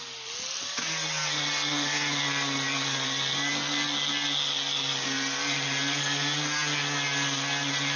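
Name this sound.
angle grinder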